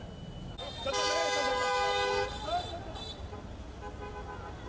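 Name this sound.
car horn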